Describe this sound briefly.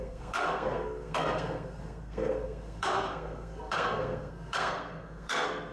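Hammer blows on a steel boiler stay tube as it is fitted into a Cochran boiler's tubeplate.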